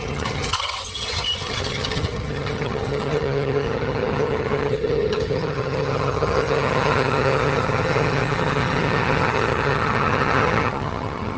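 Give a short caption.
Route bus engine running beside the stop.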